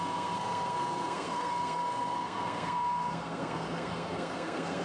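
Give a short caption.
Steady drone of shop machinery running.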